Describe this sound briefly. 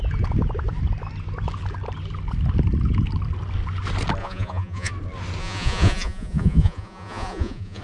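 Water sloshing and trickling around a canoe.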